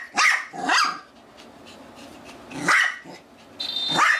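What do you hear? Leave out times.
Shih Tzu barking over and over in quick clusters of two to four high, sharp barks with short pauses between, at a toy mouse she is afraid to grab.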